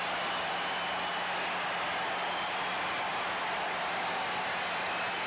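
Large stadium crowd cheering steadily on its feet, a dense, even wash of voices and applause, carried on an old TV broadcast with a steady low hum under it.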